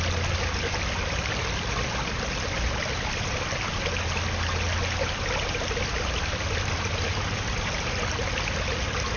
water drain runoff, Austin TX
small water drainage from a runoff channel